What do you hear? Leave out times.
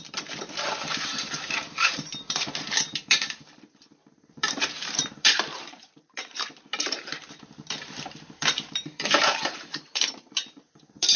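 A ladle stirring crab gravy in a metal pot, with frequent irregular clinks and knocks against the pot and scraping between them.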